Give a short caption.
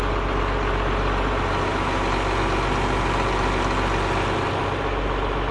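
Large farm tractor's diesel engine running steadily, its note shifting a few times.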